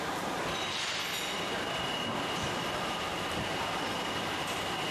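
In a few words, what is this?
machine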